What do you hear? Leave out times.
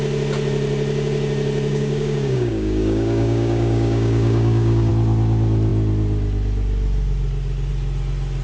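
Nissan 350Z's 3.5-litre V6 idling through Motordyne Art Pipes and stock mufflers just after startup.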